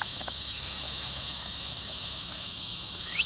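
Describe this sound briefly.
Steady high chirring of crickets and other insects, with a few faint crunches and clicks from a dog eating dry kibble off a concrete floor.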